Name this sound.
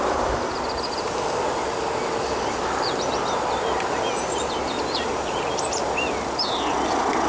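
RC aircraft motor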